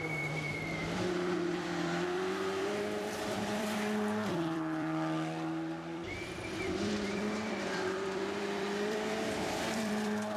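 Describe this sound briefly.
WRC Rally1 cars, a Toyota GR Yaris and a Ford Puma among them, driven flat out on a gravel stage: their turbocharged 1.6-litre four-cylinder engines rev up and drop with quick gear changes as each car passes. Several separate passes follow one another, each cut off abruptly by the next.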